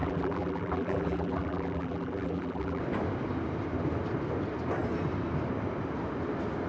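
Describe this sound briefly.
Freight train of boxcars and container wagons rolling past: a steady rumble of steel wheels on rail.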